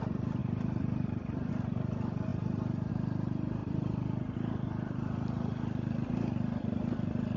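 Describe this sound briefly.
Motorcycle engine running under way at a steady speed.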